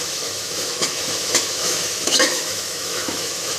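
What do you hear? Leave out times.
Steel spatula stirring and scraping tomato-onion masala as it fries in oil in a pressure cooker, with a steady sizzle throughout. Sharp scrapes and clicks of the spatula against the pot come at irregular moments.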